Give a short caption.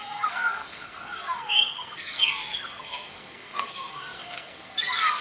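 A flock of African grey parrots calling together: a continuous chatter of short whistles and squawks, many of them gliding up or down in pitch, with now and then a louder call.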